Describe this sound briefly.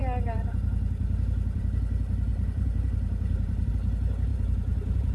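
A side-by-side UTV's engine running in a low, steady rumble.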